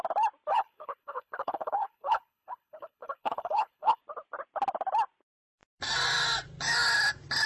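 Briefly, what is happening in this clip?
White-breasted waterhen (ruak-ruak) lure call, a fast run of loud, harsh repeated call notes.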